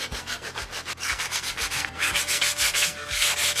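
Sheet of coarse sandpaper rubbed by hand along the rough edges of a glued block of pine boards, in quick back-and-forth strokes that grow louder about halfway through.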